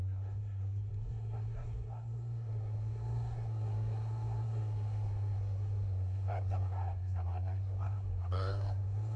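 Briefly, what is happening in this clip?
Engine of a vintage Toyota Land Cruiser driving slowly off-road, heard from inside the cab.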